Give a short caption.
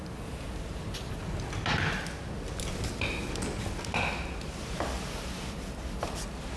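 Hairdressing scissors snipping through long hair: a handful of separate short snips.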